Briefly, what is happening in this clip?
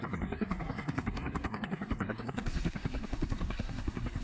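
Helicopter rotor chopping in a rapid, steady beat.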